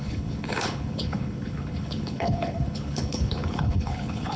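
Plastic baby bottles handled with small clicks and taps, and milk poured from one bottle into another.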